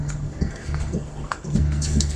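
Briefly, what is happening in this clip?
Small plastic clicks and taps of an action figure and its display stand being handled and fitted together.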